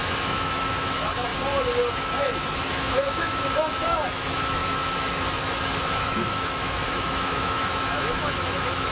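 Steady shipboard machinery drone on a destroyer's deck, holding a few constant tones throughout. Faint shouts from the crew come through between about one and a half and four and a half seconds in.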